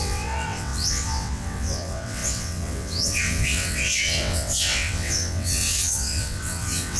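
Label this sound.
bird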